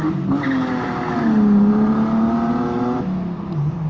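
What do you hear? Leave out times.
BMW E36 325i's 2.5-litre straight-six, running through a stock exhaust with the rear muffler gutted, revving up and down over and over, with several sharp climbs in pitch and long falls. Part of it is heard from inside the cabin.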